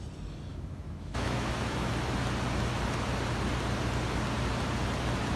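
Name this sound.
hiss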